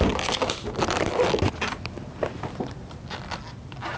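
Latex twisting balloons rubbing and crackling against each other as they are twisted and handled, with several sharp clicks in the first two seconds and quieter handling after.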